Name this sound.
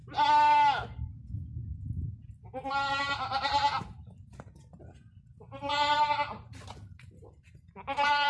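goat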